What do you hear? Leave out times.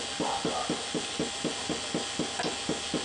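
A knife cutting liver on a wooden cutting board, with scattered taps of the blade on the board.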